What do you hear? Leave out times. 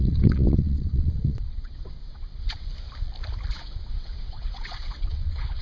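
Kayak paddle strokes.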